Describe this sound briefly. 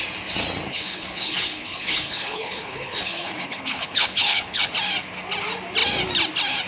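Zebra finches calling.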